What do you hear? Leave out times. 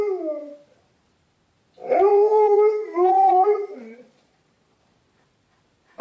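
Alaskan Malamute howling.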